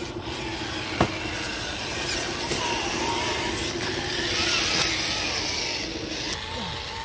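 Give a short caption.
Electric motor and geartrain of a YK4106 Rubicon 1/10 RC rock crawler whining as it crawls over rocks and tree roots, the pitch wavering with throttle and load.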